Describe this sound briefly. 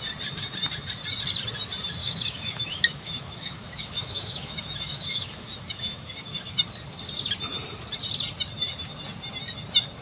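Field ambience of insects and birds: a steady high insect drone.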